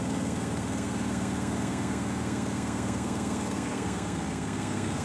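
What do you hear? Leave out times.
Samsung WF80F5E0W4W front-loading washing machine winding down from a high-speed service-mode spin of about 1,160 rpm with an extremely unbalanced load.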